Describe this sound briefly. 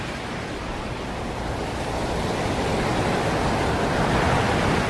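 Sea waves washing in: a steady rush of surf that swells and fades several times.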